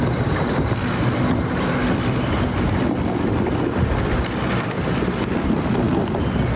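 Plastic toy tanker truck pushed back and forth by hand across a plywood board, its wheels and running gear making a loud, steady rolling rumble.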